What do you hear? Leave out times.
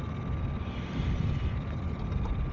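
Fishing boat on open water.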